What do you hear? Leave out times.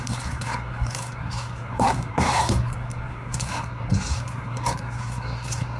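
Wooden slotted spatula scraping and knocking against a nonstick pan as sautéed peppers, onions, mushrooms and melting cheese are stirred: a few short, irregular scrapes over a steady low hum.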